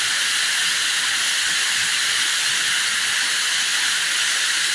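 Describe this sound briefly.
Thread winding machines running together, a steady high whirring hiss of spinning spindles and yarn.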